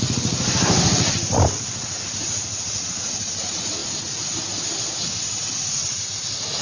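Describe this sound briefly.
Water jet from a car-wash hose gun spraying over a car's body panels and rear glass, a steady hiss.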